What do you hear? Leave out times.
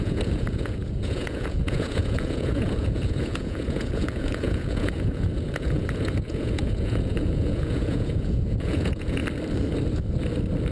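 Mountain bike descending a dirt trail at speed: a steady rumble of wind on the microphone and tyres on dirt, with frequent rattles and knocks from the bike over the rough ground.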